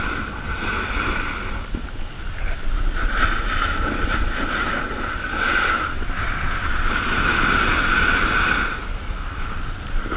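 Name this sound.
snow scraping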